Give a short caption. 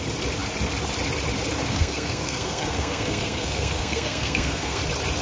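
Shallow rocky stream running over and around rocks: a steady sound of flowing water.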